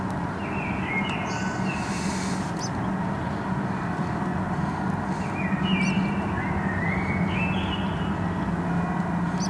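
Newly hatched pigeon squab giving thin, high peeps in several short runs over a steady low hum.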